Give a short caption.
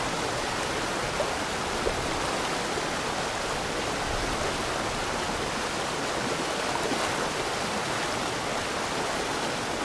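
Steady running water, an even rush that does not change.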